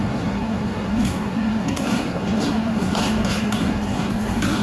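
Chopsticks and spoons clicking and scraping against ceramic plates and bowls as people eat, a scattering of short, light clinks.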